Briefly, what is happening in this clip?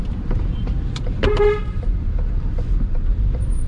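Steady low rumble of a vehicle moving in traffic.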